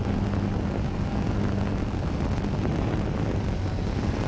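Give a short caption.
Quadcopter drone's motors and propellers humming steadily in flight, with wind noise on the onboard camera's microphone.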